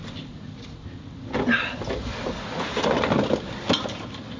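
Hands working the steel drag link and steering damper under a truck: a scrape about one and a half seconds in, rattling handling around three seconds, and a sharp metallic click near four seconds, over a steady low hum.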